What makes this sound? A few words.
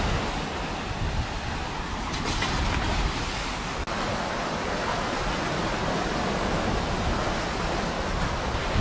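wind and surf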